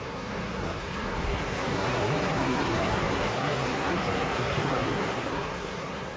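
Ocean surf: a steady rush of waves breaking, fading in, swelling in the middle and easing off near the end.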